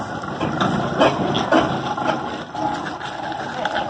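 Steam traction engine pulling away, its exhaust giving sharp chuffs about half a second apart over a steady rumble of the engine and its iron-shod wheels on the road; the chuffs grow fainter as it moves off.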